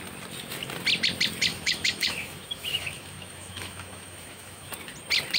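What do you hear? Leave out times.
Small songbird chirping.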